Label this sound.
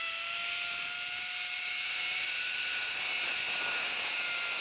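zipline pulley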